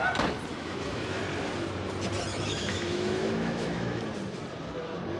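A car driving past on a brick street, its tyre and engine noise swelling to a peak midway and easing off again. A single sharp click sounds about half a second in, and faint voices can be heard.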